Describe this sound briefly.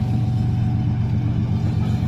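Diesel freight locomotive with a double-stack container train, a steady low engine drone with rumble.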